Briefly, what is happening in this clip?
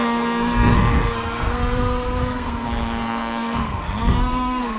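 Kyosho FW06 1/10-scale nitro RC touring car's small glow engine running at high revs as the car drives. It holds a steady high-pitched note that dips briefly several times as the throttle is lifted.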